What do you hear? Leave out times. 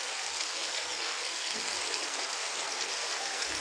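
Torrential rain pouring down in a heavy, steady hiss.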